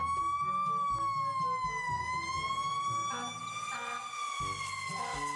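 Fire truck siren wailing: one long tone that rises and falls slowly, then slides steadily down in pitch over the last few seconds.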